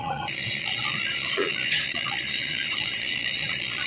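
Steady high hiss of background noise that starts abruptly about half a second in, with a faint knock a little over a second later and another soon after.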